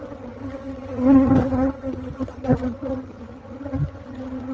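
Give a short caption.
Swarm of honeybees buzzing around an opened hive as frames of comb are lifted out, a loud steady hum with a low pitch, broken by frequent short knocks and bumps.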